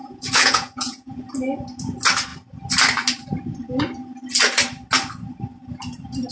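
Ice cubes being popped out of a plastic ice cube tray and dropped into a steel pot: a string of sharp cracks and clinks, about ten of them at uneven intervals.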